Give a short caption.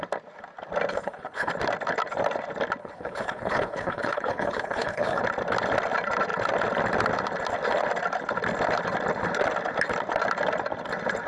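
Mountain bike riding fast over a rough dirt singletrack, heard from a camera carried on the bike or rider: a steady clattering rattle of the bike and its tyres on the ground, full of sharp knocks, easing off briefly a few times.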